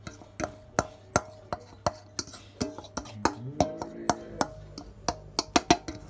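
A utensil knocking and scraping against a metal mixing bowl as brownie batter is scraped out into cake pans: a quick, irregular run of sharp clicks, about two to three a second.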